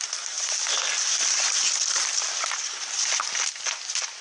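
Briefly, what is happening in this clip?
Tall grass rustling and crackling against a head-mounted camera as the player moves through it.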